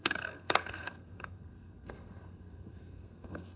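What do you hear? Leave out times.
Scattered clicks, taps and knocks of small parts being handled and fitted back on a Honda Super Cub scooter.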